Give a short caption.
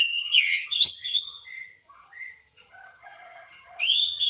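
Female Oriental magpie-robin (kacer poci) calling to a male: a long thin whistle.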